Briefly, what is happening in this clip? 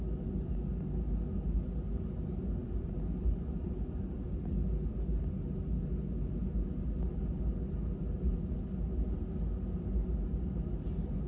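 Airbus A320 cabin sound while taxiing: a steady low rumble from the engines at taxi power and the wheels rolling over the taxiway.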